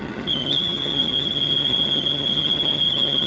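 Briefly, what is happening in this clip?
JR West Yamatoji Rapid train running between stations, heard from inside the carriage: a steady running rumble from the wheels and track. Over it sits a high whistling tone that wavers slightly and cuts out briefly a few times.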